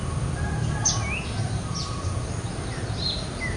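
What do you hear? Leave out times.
Trilling shrike-babbler singing.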